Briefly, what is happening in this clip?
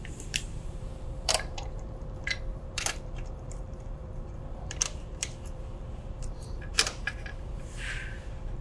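Crankcase bolts being threaded in by hand into a Polaris Ranger/RZR engine case half: irregular small metallic clicks and clinks with a few short scrapes.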